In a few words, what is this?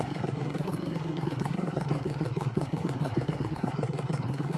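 scooter engine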